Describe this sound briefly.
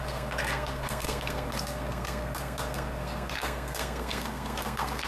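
Light plastic clicks and rattles from a hard plastic toy walker and its small driver figure being handled and pressed into the seat, irregular and scattered throughout, over a faint steady hum.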